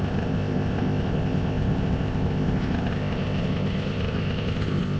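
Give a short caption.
John Deere 5075E tractor's diesel engine idling steadily.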